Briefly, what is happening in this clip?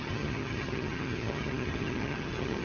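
Indian Railways passenger coaches passing close by, their wheels rumbling steadily on the rails.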